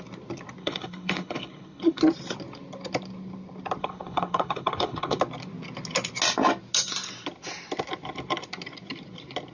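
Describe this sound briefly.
Hand screwdriver unscrewing the screws on the plastic underside of a Roomba robot vacuum: small, irregular clicks and taps.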